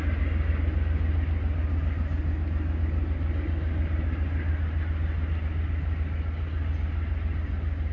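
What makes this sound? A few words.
freight train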